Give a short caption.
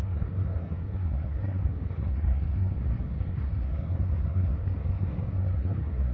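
A car travelling at highway speed: a steady low rumble of tyres and road noise, with no change in speed.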